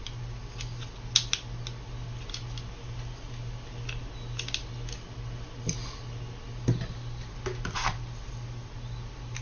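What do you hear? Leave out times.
Irregular sharp metallic clicks and ticks from steel tweezers working small parts inside the opened body of a Shimano Spirex 2500FG spinning reel. A steady low hum runs underneath.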